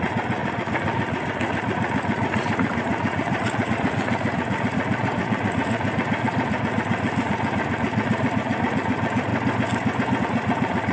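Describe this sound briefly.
Small engine of a motorized outrigger boat (bangka) running steadily at an even speed.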